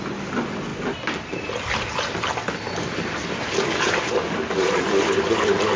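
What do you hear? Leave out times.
A foamy liquid is stirred by hand with a plastic pipe in a plastic bucket: continuous sloshing and churning, with the pipe now and then knocking and scraping against the bucket wall.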